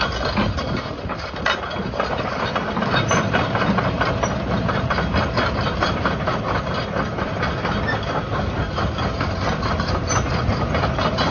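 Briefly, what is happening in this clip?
JCB JZ140 tracked excavator running.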